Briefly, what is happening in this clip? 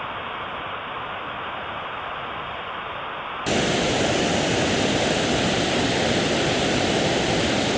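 Steady outdoor rushing noise, shifting in level and tone as the scenes change.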